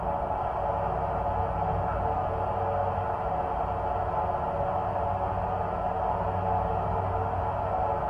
Geophones on metallic parts of the small dam. Drone.